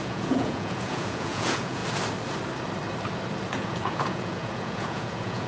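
Ground beef and sliced sausage sizzling steadily in a skillet. There are a few light clicks and knocks, and a short swish about two seconds in.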